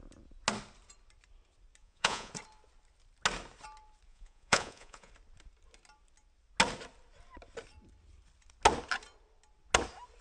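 Machete chopping into a green bamboo pole, eight hard strikes at an uneven pace of about one every one to two seconds; several strikes leave a brief ringing tone.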